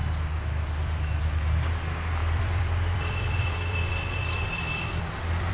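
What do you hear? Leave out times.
Outdoor ambience.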